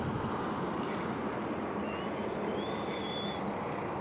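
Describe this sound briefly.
Steady roar of highway traffic on Interstate 80, with no single vehicle standing out.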